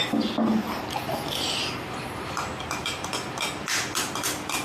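A metal spoon clinking and tapping against a mixing bowl while batter is stirred: a run of light, sharp clicks, few at first, then quicker and crisper in the second half.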